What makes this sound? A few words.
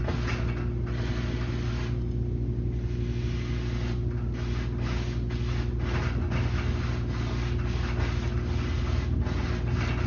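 paintbrush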